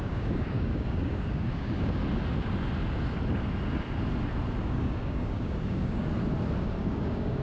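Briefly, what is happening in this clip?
Steady road and traffic noise heard from a vehicle moving with city traffic.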